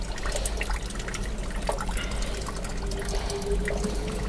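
Hot water trickling and dripping from a Megaflo unvented cylinder being drained while its old brass temperature and pressure relief valve is unscrewed, with light scattered clicks.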